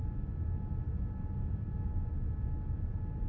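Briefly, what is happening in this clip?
Steady cabin noise inside a Boeing 787-9 descending on approach with its flaps extended: a deep rumble of engines and airflow with a few steady whining tones on top.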